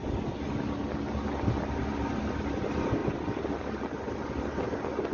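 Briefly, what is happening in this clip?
Tourist boat's engine running steadily under a haze of wind and water noise.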